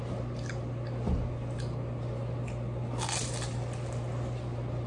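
Close-up eating sounds: a soft thump about a second in, then a loud crunchy bite into a crisp piece of takeout food about three seconds in, followed by chewing. A steady low hum runs underneath.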